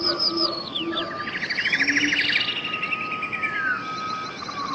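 Birds chirping: a run of quick arched chirps, a fast trill about two seconds in, and a falling whistled call near four seconds, over a thin steady high whistle.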